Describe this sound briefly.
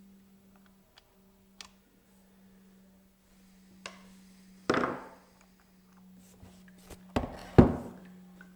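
Small metal parts clicking and clinking on a workbench as the worn drive sprocket, flat washer and retaining clip are handled off a Stihl MS 260 chainsaw.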